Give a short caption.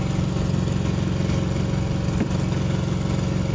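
Small fishing boat's engine idling steadily: an even mechanical hum with a steady whine over it, its pitch stepping slightly a few times.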